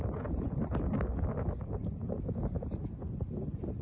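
Wind buffeting the microphone: a loud, low rumble with scattered clicks through it.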